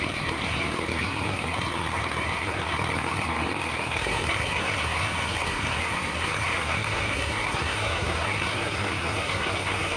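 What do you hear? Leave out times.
Scania P-series truck's diesel engine running steadily at idle, heard up close in the open engine bay with the cab tilted.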